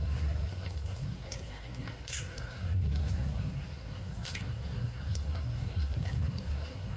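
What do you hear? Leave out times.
Close-miked eating of noodles: wet chewing and mouth sounds.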